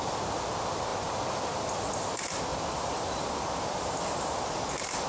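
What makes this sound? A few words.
camera shutter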